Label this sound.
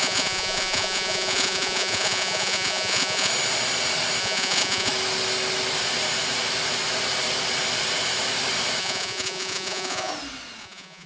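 shop vacuum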